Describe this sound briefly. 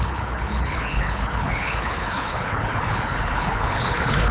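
Small birds chirping in short, high repeated notes over street background noise.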